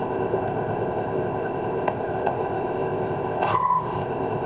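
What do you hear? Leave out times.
Sound unit of a Tamiya Scania R620 radio-controlled truck playing a low, steady engine idle.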